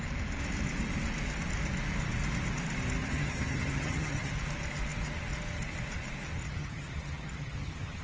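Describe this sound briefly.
Typhoon wind gusting at a window.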